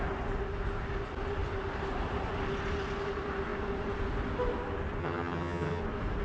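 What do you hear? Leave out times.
Wind and road rumble on the microphone of a moving e-bike.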